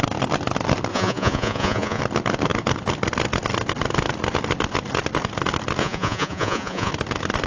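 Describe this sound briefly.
Top Fuel dragster's supercharged nitro-burning engine idling with a rapid, uneven crackle.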